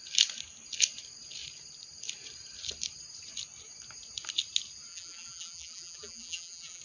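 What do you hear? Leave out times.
Kitchen knife cutting a peeled banana into small pieces held in the palm: faint, irregular soft clicks and ticks as the blade goes through the fruit, over a steady high hiss.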